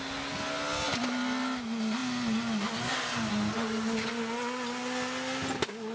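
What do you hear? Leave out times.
Rally cars driven hard past one after another, their engines revving up and dropping again and again through gear changes and lifts for corners.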